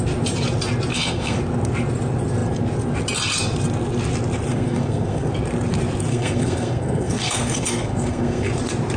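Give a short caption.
Young cockatiels playing on a wire cage top: scattered clicks, taps and rattles of hanging plastic toys, plastic rings and cage wire.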